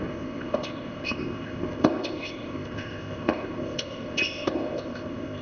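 Tennis ball impacts: several sharp knocks about a second apart over a steady background hiss.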